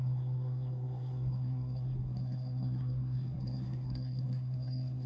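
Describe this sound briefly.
Motorboat engine running with a steady low drone as the boat passes on the river.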